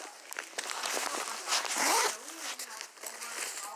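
Zipper on a fabric diaper bag being pulled, with one louder rasp about two seconds in and a few small clicks of handling around it.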